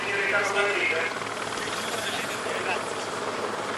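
A steady, low engine drone from the race vehicles around a climbing cyclist, heard through the live broadcast sound, with faint voices in the first second or so.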